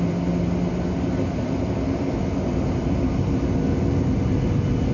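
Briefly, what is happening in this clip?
Cabin noise of a Boeing 737 airliner taxiing: the jet engines' steady rumble heard through the fuselage from a seat over the wing.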